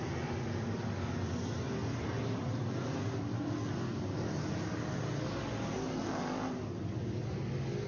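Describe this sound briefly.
A pack of street stock race cars circling a dirt oval, their engines running together at a steady, loud level.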